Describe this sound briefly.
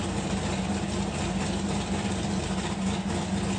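Big-block Chevrolet V8 in a 1981 Malibu drag car idling steadily, with no change in revs.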